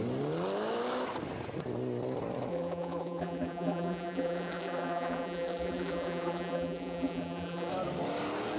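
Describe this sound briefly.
Mitsubishi Lancer Evolution rally car's turbocharged four-cylinder engine revving hard on a loose dirt stage, its pitch repeatedly climbing and dropping as the driver accelerates, lifts and shifts.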